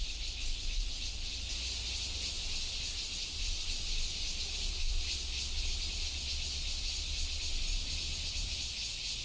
東眼產業道路, Sanxia Dist., New Taipei City - Cicada
Cicada, traffic sound, birds sound